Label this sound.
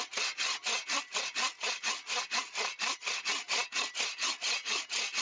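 hand saw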